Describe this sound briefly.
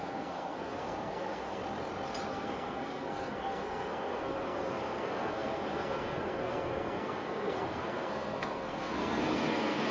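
Steady low drone of the passing container ship YM Together's engines and machinery.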